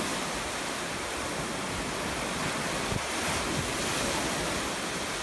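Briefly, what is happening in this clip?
Ocean surf breaking and washing over the shallows, with wind on the microphone.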